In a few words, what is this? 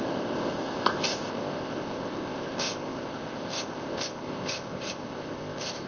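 spray can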